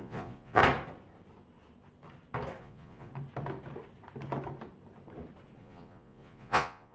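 Plastic exhaust-filter grille cover of a Philips PowerCyclone 5 canister vacuum being fitted back onto the machine's body: sharp plastic clicks, the loudest about half a second in and another near the end, with soft handling rattles between. The vacuum is switched off.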